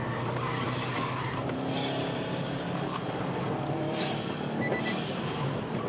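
Car engine running with tyre and road noise as the car drives over concrete slabs, heard from inside the cabin.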